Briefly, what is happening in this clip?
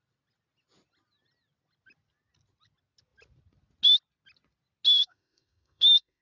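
Grey francolin calling.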